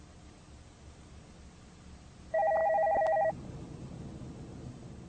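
A telephone rings once, about two seconds in: a single ring lasting about a second, over faint background.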